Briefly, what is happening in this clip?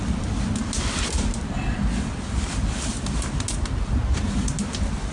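Wood fire crackling.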